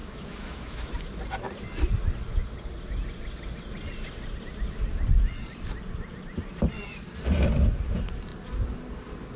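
Honeybees buzzing around an open hive, with a few sudden knocks and bumps from the wooden hive parts being handled; the loudest bump comes about halfway through.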